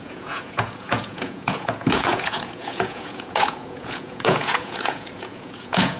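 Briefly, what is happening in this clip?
Sticky, stringy slime being stirred and pulled with a metal spoon in a bowl, giving irregular short squelches and clicks. The glue-and-foundation mix is thickening into slime as the borax activator takes hold.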